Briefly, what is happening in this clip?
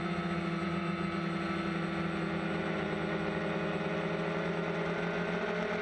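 DJI Phantom quadcopter's four electric motors and propellers whirring steadily in flight, heard close up through the GoPro mounted beneath it; the pitch shifts slightly now and then as the motor speeds change.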